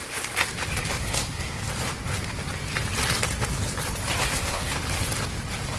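Dry leaf litter rustling and crunching in quick, irregular crackles as things move over the forest floor, over a low steady rumble.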